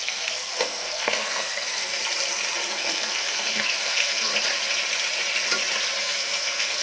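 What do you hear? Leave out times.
A whole chicken sizzling steadily as it sears in hot oil in a metal pot, with a few sharp knocks of spatula and tongs against the pot as the bird is turned over.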